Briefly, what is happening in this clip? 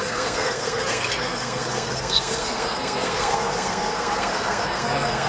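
A mass of wild honeybees buzzing around an exposed comb.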